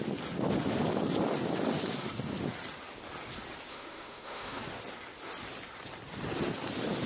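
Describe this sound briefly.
Wind rushing over the camera microphone, mixed with skis hissing and scraping over snow during a downhill run.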